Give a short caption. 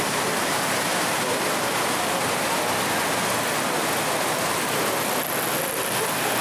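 Steady, even hiss of background noise, with a model diesel switcher locomotive and its freight cars rolling past on the track.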